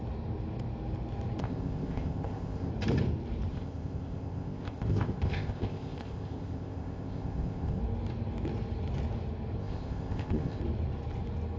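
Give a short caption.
Inside an ADL Enviro 400 Hybrid double-decker bus on the move, heard from the upper deck.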